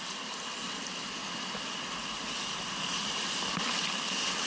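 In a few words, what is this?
river rapids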